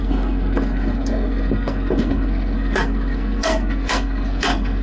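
A run of sharp, light clicks or taps at slightly uneven spacing, about two a second, getting louder about three seconds in, over a steady low hum.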